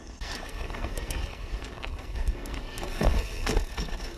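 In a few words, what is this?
bicycle tyres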